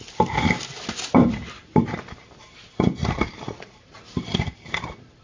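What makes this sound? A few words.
broom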